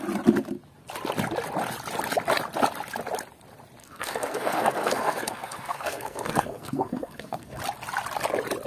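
Muddy water sloshing, splashing and trickling as hands scrub plastic toys, among them a toy police car, in a basin.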